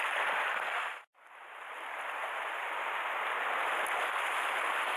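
Sea water washing and splashing against a rocky shore, a steady hiss of surf. It cuts out to silence about a second in and fades back up over the next couple of seconds.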